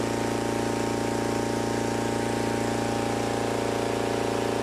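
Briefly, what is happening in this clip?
Engine-driven inflator fan running steadily, blowing cold air into a hot air balloon envelope during cold inflation.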